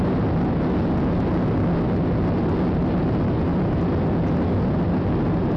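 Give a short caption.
Airbus A320's jet engines at takeoff thrust, heard from inside the cabin during the takeoff roll down the runway: a loud, steady noise with a low hum under it.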